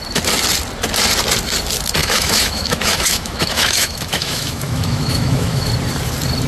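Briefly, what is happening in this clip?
River pebbles clattering and grinding as a pointed wooden stick is jabbed and levered into a stone beach to dig a hole.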